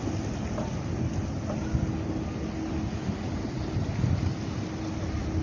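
Wind buffeting the phone's microphone in an uneven low rumble, with a faint steady hum underneath from about half a second in.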